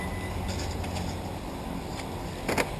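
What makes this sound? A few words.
lap timer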